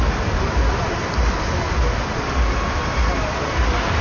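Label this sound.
ocean surf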